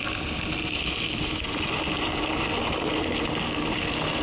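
Bicycle tyres rolling over loose gravel and scree, a steady crunching hiss dotted with small ticks and rattles.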